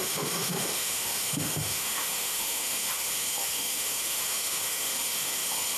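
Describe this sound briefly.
Steady hiss of water running from a tap into a bathtub.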